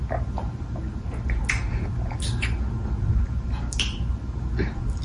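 Mouth sounds of sipping and tasting a fruit drink from a glass bottle: a handful of sharp little lip smacks and tongue clicks, the loudest about four seconds in.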